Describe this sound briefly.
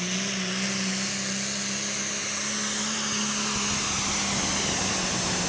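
Diesel pickup truck engine at full throttle, pulling a weight-transfer sled down a pull track.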